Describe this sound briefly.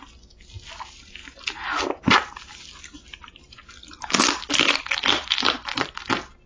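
Eating spicy marinated raw crab (yangnyeom gejang): crab shell crunching and cracking, and wet chewing, in irregular bursts with pauses between.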